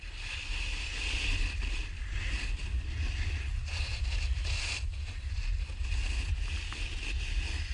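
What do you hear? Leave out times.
Wind rushing over an action camera's microphone as a steady low rumble, with the hiss of a snowboard sliding and carving through fresh snow.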